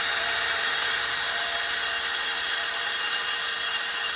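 Cordless drill running steadily with its bit grinding against a rusty cast-iron cylinder head: a constant motor whine over a grinding noise. A drill stands in here for the die grinder that is the proper tool for the job.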